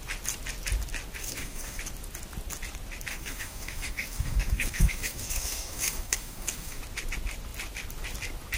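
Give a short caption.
A guinea pig and a budgie eating lettuce: faint, quick, crisp crunching and nibbling clicks.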